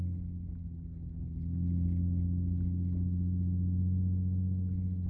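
Nissan 350Z Nismo's 3.5-litre V6 engine and exhaust droning steadily at a constant speed, heard from inside the cabin. The note holds one pitch, easing off slightly about half a second in and picking back up.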